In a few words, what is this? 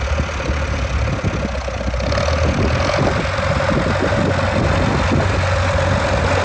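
tractor engine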